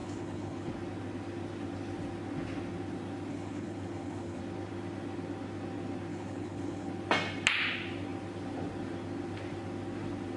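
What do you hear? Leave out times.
Snooker cue tip striking the cue ball.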